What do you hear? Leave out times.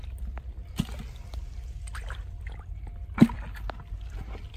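Hands sloshing and splashing through shallow muddy water in irregular bursts, with a few sharp knocks, over a steady low rumble.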